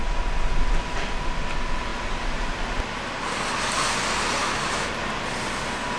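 Microphone handling noise from a handheld camera being moved about: a loud low rumbling that stops suddenly about three seconds in, leaving a quieter steady hiss.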